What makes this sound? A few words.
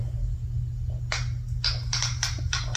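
fidget toy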